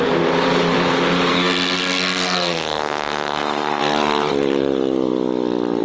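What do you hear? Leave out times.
Mini bike engines revving hard through a street drag-race pass, the pitch climbing steadily as they accelerate.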